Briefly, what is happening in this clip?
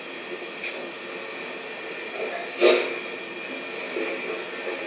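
A steady, even hiss of background noise.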